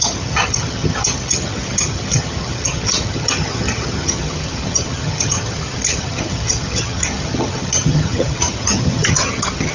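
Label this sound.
ticking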